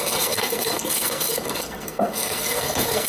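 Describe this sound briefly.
Wire whisk beating in a stainless steel bowl, a rapid, steady scraping and clinking of metal on metal as butter is whisked into warm lemon curd.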